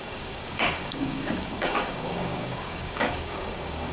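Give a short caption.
Knife cutting a boiled potato on a plastic cutting board: about five scattered light knocks of the blade against the board.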